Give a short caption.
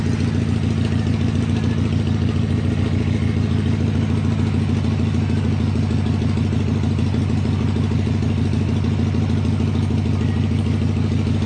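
2003 Harley-Davidson Sportster XLH 883's air-cooled V-twin engine idling, freshly started.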